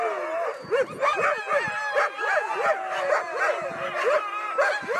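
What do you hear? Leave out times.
Many sled dogs barking, yipping and howling together at a race start, as sled dogs do when eager to run. It is a dense, unbroken chorus of overlapping high yelps and rising-and-falling whines.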